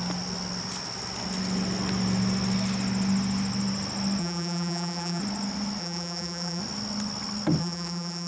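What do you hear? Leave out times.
Crickets chirring in a steady high-pitched drone.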